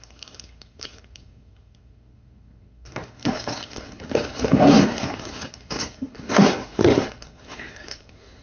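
Plastic packaging bag crinkling and cardboard box scraping as a bagged forearm trainer is pulled out of its box. The rustling starts about two and a half seconds in, comes in irregular handfuls with a few louder crackles, and is nearly quiet before that.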